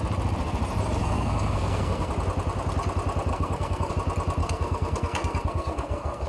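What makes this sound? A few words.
motorcycle engine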